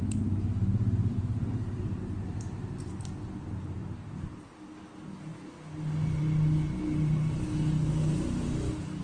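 Low hum of a motor vehicle engine running, its pitch and level shifting, dipping twice and picking up again. A few faint clicks sound in the first half.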